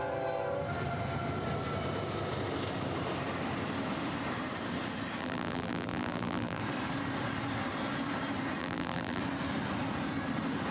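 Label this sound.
freight train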